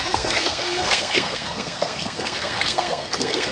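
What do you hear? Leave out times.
Shallow water splashing and trickling as a child's arms and a crowd of thrashing catfish stir it, a low irregular sloshing.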